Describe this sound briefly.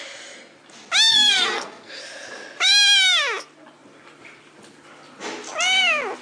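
A domestic cat meowing loudly and repeatedly: about seven meows, each rising and falling in pitch, with short quiet gaps between them.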